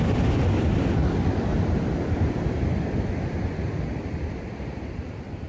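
Ocean surf breaking along the beach, a steady rushing wash of waves that fades out gradually and is gone at the very end.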